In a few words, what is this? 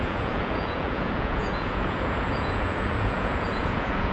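bird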